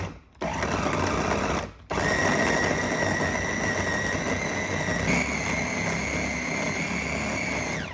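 Electric food chopper mincing raw meat in a glass bowl: two short pulses, then a steady run of about six seconds with a high motor whine that steps up slightly partway through, before it stops and a last brief pulse winds down near the end.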